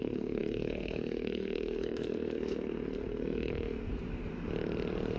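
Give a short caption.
Riding noise from a mountain bike on a paved road, picked up by a handlebar-mounted camera: wind on the microphone and the rattle of the bike, with a motor vehicle's engine as it passes.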